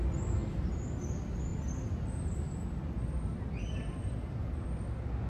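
Street traffic: a steady low rumble of passing vehicles, with a brief rising high-pitched squeak about four seconds in.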